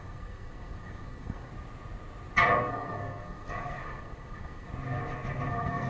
Binckhorst Harbor Saturnusstraat
contact mic on container facing dry bulk terminal